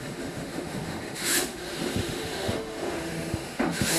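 A small robot's electric motors and gears whirring faintly as it drives and turns, with light clicks. A short hiss comes about one and a half seconds in.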